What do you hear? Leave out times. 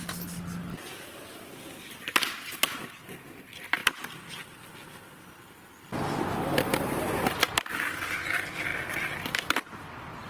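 Skateboard wheels rolling on concrete, broken by repeated sharp clacks of the board popping and landing.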